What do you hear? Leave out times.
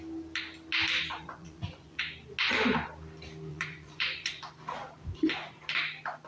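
A plastic fidget spinner being popped over and over between the fingers.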